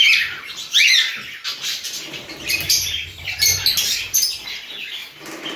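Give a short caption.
Caged birds, budgerigars and a young cockatiel among them, chirping and chattering in many short, high calls, with a few louder sliding calls.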